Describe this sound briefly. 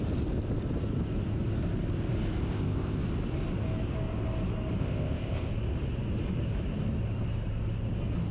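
Motorcycle riding at steady road speed: a constant engine drone under a heavy rush of wind across the microphone.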